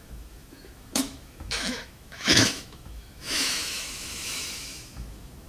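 A man stifling laughter: three short, sharp snorts of breath about a second apart, then a long hissing exhale.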